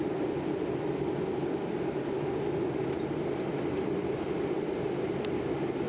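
Steady airliner cockpit noise on descent: the even rush of airflow over the nose mixed with engine and ventilation hum. A few faint clicks from the cockpit controls sound in the middle.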